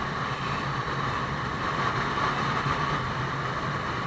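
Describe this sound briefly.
Motorbike engine running steadily while riding.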